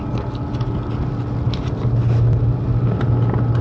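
Steady low electrical hum from a Wittern U-Select-It snack vending machine, with scattered light clicks and ticks from handling near the machine's front.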